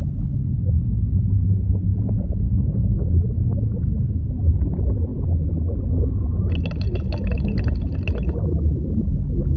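Underwater sound of scuba diving: a steady low rumble and gurgle of water and exhaled bubbles. About six and a half seconds in, a higher hiss with a whistle lasts about two seconds.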